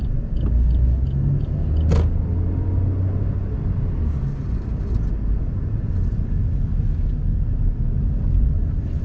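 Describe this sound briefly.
Suzuki Ignis 1.2-litre inline four-cylinder petrol engine and road rumble heard from inside the cabin while driving.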